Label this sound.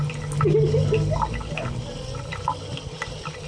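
water tap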